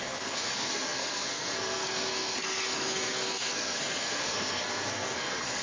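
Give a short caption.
Print-shop paper-handling machinery running: a steady mechanical clatter and hiss.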